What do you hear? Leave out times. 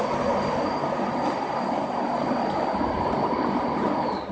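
Four cold spark machines jetting at once: a steady rushing hiss with a thin high whine on top.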